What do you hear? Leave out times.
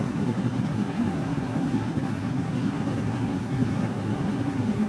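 A steady low mechanical drone with an even hum that does not change.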